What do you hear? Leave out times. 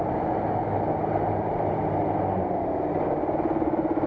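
Heavy off-road truck's engine working hard under load.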